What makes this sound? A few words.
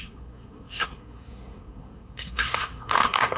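plastic packaging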